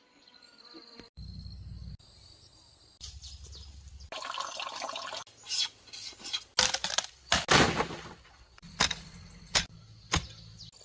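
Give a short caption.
High-pitched chirping of insects and birds in the forest, with a run of sharp knocks and clicks.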